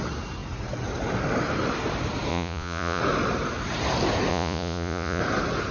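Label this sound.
waves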